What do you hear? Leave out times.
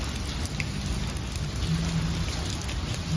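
Heavy rain pouring down: a steady hiss of rain falling on surfaces, with a low hum coming and going underneath.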